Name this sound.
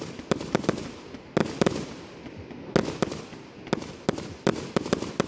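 fireworks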